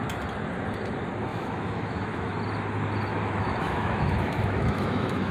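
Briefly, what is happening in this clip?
Road traffic.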